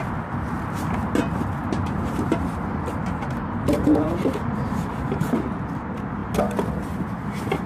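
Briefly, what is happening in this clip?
Unpacking noises.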